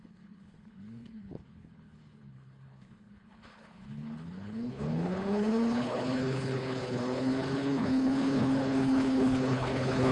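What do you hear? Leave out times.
Toyota Land Cruiser 80 series engine revving hard and held at high revs as the truck ploughs through a mud hole, with mud and water splashing.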